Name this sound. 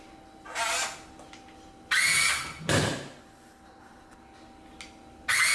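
RC excavator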